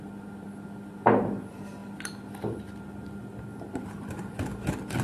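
A metal wire whisk knocking against a glass mixing bowl: one sharp, ringing clink about a second in and a lighter knock a little later. Near the end comes a quick run of light taps.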